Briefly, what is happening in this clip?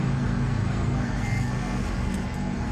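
A steady low droning hum.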